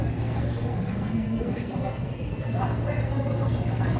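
A steady low engine-like drone, with faint voices in the background.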